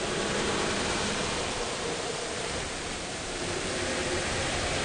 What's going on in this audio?
spooky leaves and wind
Creepy sound of leaves rustling in the wind. processed to be unnatural sounding
blowing, branches, breeze, forest, gale, gust, howl, leaf, leaves, nature, rustle, rustling, spooky, storm, tree, trees, wind, windy